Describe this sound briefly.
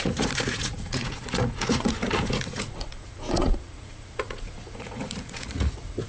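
Rummaging for a tool among small objects: rustling and light clattering.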